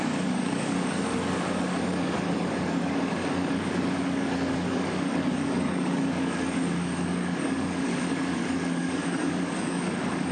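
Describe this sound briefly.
CrossCountry Voyager diesel-electric multiple unit running into the platform, its underfloor diesel engines droning steadily.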